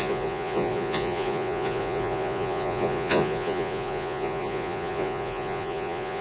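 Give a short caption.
Gulgule fritters sizzling as they deep-fry in oil in a kadai.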